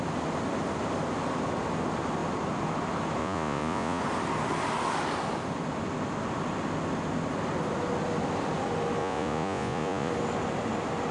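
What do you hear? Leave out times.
Steady traffic noise from interstate highway vehicles passing below.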